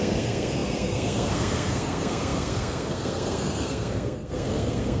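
Hot air balloon's propane burner firing overhead: a loud, steady blast that dips briefly twice near the end.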